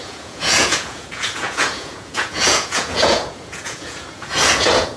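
Short, sharp breaths puffed out in time with repeated karate leg sweeps and kicks, about half a dozen at uneven spacing, the loudest near the end.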